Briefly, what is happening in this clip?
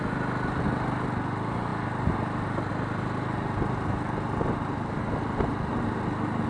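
Motorcycle engine running and pulling away.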